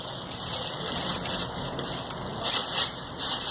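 Plastic bag rustling and crinkling as a piece of modelling clay is taken out of it.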